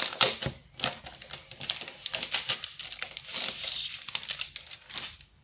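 Rustling and crinkling of a protective wrap being pulled off a new laptop: a run of quick, irregular crackles and scrapes, easing off near the end.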